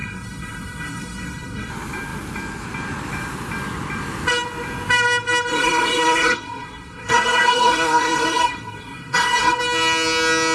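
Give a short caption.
Diesel passenger train approaching with a steady low rumble.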